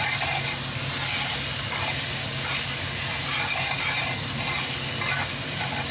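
Ginger paste with whole cumin and cinnamon sizzling steadily in hot mustard oil in a frying pan on low-medium heat, while a spatula stirs and scrapes across the pan in irregular strokes.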